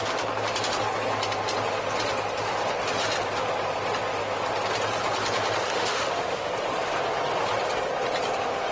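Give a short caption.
Kubota tractor's diesel engine running steadily as it drives along a road, heard from inside the cab.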